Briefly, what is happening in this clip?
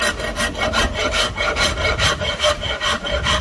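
Steel hand file rasping along a rosewood axe handle in repeated back-and-forth strokes, shaping the wood.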